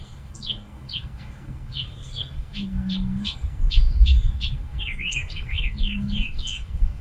Mid Atlantic US Spring Birds
Variety of East Coast US birds recorded in Spring. Birds at various distances from the mic and a variety of species.
Birds, Birdsong, Environment, Morning, nature